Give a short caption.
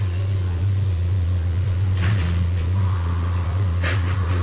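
A steady low hum that does not change, with a few brief breathy hisses over it.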